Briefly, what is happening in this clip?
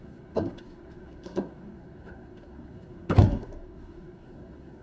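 Door banging.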